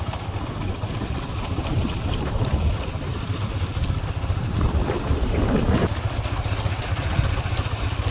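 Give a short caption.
Motorcycle engine running steadily.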